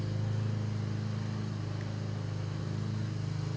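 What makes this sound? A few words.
motor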